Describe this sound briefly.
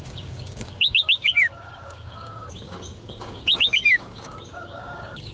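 Red-whiskered bulbul calling.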